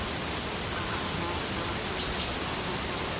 summer garden
garden, near forest with birds.
stafsäter recordings.
recorded july, 2008.